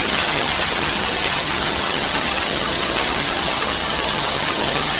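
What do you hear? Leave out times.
Creek water pouring through a narrow sandstone chute into a pool, a small cascade making a steady rushing sound.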